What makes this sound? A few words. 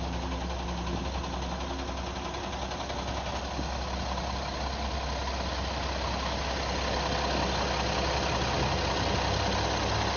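truck engine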